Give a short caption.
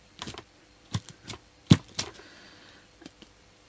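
Scattered light taps and knocks of a small stamp and ink pad being handled and pressed onto paper on a tabletop.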